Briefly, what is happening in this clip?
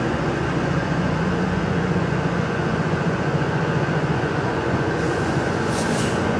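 Diesel-electric locomotive hauling a container freight train, rolling slowly closer, its engine drone and wheel rumble growing steadily louder.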